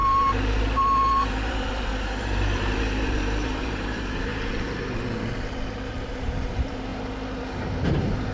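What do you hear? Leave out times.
Bobcat E42 compact excavator travelling on its tracks.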